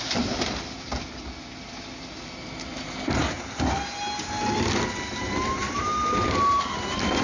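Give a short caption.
Refuse collection lorry's diesel engine running while its rear bin lift tips wheelie bins.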